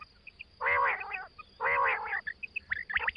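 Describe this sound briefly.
Quail calling over and over.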